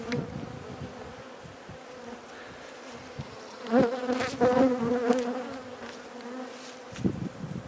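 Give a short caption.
Agitated honey bees buzzing close around the microphone, a steady hum that swells as individual bees fly near.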